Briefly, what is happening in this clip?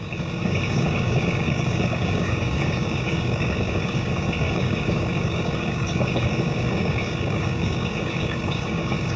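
Steady hum of a small water pump with water running, the kind that keeps water flowing over an anesthetized fish's gills during surgery.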